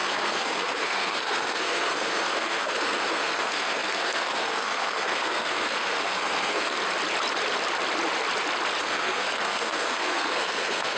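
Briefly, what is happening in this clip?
Shallow river running over a stony bed: a steady, even rush of flowing water, with a few faint ticks.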